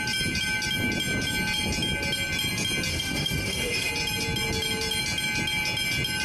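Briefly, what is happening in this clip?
Level crossing warning bells ringing steadily, over the low rumble of an approaching X'Trapolis electric suburban train.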